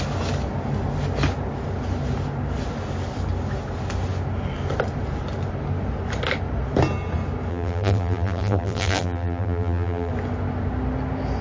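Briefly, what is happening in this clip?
Small objects being handled: scattered light clicks and rustles at irregular intervals.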